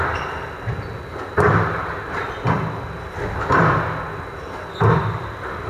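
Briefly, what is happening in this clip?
Squash rally.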